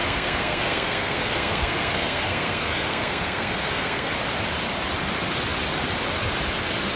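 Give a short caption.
Creek water rushing steadily over rocks and small cascades.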